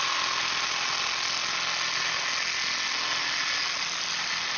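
Gas torch flame hissing steadily while heating the steering knuckle for a ball joint press.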